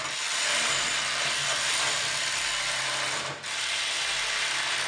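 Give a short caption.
Cordless impact drivers hammering continuously as they break loose nuts torqued to 150 ft-lb, with brief dips between nuts.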